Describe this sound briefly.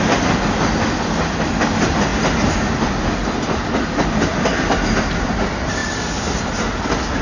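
R68A subway train pulling into a station: a loud rumble of wheels on rail that fades as it slows.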